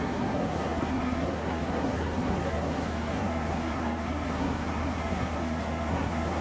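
Steady drone of a songthaew's engine, with tyre and wind noise on a wet paved road, heard from the open rear passenger bed while it climbs at moderate speed.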